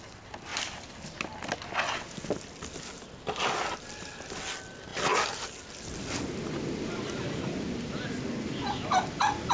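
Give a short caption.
Scattered sharp knocks of a knife on a wooden cutting board as beef and fat are cut and handled.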